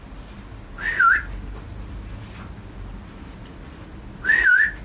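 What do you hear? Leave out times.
A person whistling to call a dog.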